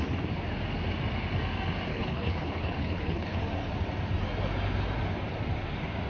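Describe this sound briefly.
City transit bus engine running as the bus turns through the intersection and pulls away, a steady low hum over street traffic.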